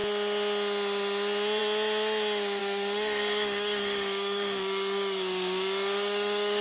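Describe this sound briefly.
Two-stroke chainsaw ripping lengthwise along a log, guided by a small bar-mounted chainsaw mill.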